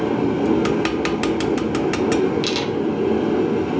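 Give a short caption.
Cross-pein hammer striking hot file steel on an anvil as the knife blank's tail is rolled into a scroll.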